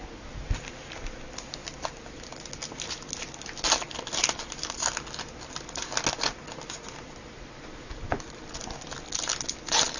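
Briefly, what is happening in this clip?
Plastic-foil wrappers of Panini Donruss Optic basketball card packs being crinkled and torn open by hand.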